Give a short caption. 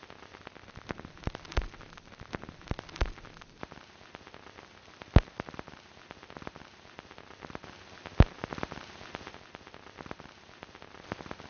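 Steady hiss with scattered sharp pops and clicks, the crackle of a worn old film soundtrack.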